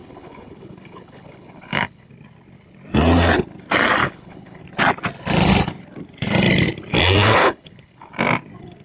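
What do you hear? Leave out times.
Honda Dio 50 cc two-stroke scooter engine, fitted with a new 670×18 variator belt and 7.5 g rollers. It is blipped in several short revs while standing.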